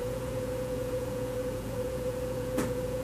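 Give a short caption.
A faint, steady single-pitched tone that holds without change, over a low background hum.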